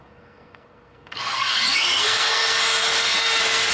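Makita LS002GZ 40V cordless slide compound mitre saw switched on about a second in: its brushless motor and 216 mm blade spin up with a rising whine, then run steadily at full speed.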